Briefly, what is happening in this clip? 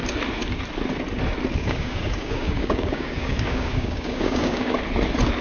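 Mountain bike rolling fast down a dirt singletrack: steady tyre noise on dirt and rock, the bike clicking and rattling over bumps, and wind on the microphone.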